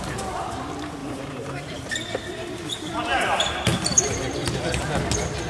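Futsal game sounds in a large sports hall: the ball being kicked and bouncing on the hall floor in short knocks, with players' voices calling out faintly in the distance.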